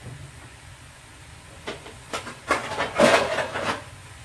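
Metal cookware being handled: a few light knocks, then a short clatter about three seconds in, over a faint steady low hum.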